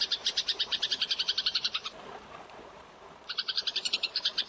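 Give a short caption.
Eurasian tree sparrows giving their rapid, continuous fighting chatter.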